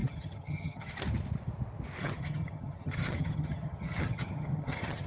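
Trampoline mat and springs snapping with each bounce, a sharp crack about once a second, six times, over a low rumble.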